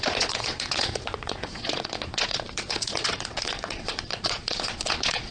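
Metallized plastic pouch crinkling as it is squeezed and worked open to free a small flat battery, a dense run of irregular crackles.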